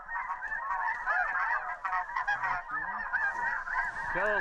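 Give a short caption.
A dense, continuous chorus of snow goose calls, many high yelping honks over one another.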